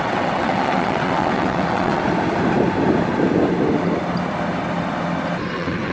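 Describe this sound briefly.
Kubota DC-105X combine harvester running while it cuts and threshes rice: a loud, steady mechanical din of engine and machinery.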